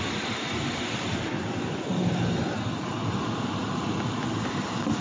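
Kitchen range hood extractor fan running with a steady rushing noise, and a short light knock about four and a half seconds in.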